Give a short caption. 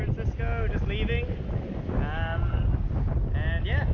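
Strong wind buffeting the camera microphone on a sailboat under way, a loud, steady low rumble with voices talking over it.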